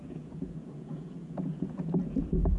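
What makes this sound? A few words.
kayak gear handling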